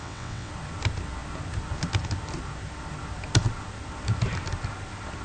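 Computer keyboard keystrokes: irregular clicks of typing, single taps and short runs of a few keys, over a steady low hum.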